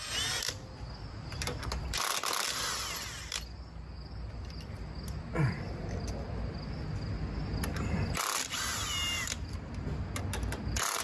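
A cordless power tool whirs in about four short bursts, each a second or less with a quick rising and falling whine, as it backs out the rocker-arm bolts on a Jeep 4.0 inline-six cylinder head.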